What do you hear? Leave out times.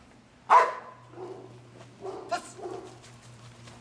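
Trained bodyguard dog barking.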